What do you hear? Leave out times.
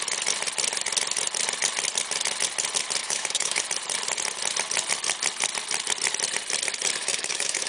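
Hand-built miniature V8 model engine, spark-ignited with an OS model-airplane carburetor and 3/4-inch bore and stroke, running steadily with a fast, even firing.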